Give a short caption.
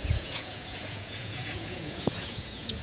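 Steady high-pitched drone of insects.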